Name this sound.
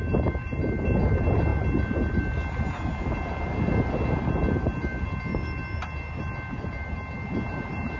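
train horn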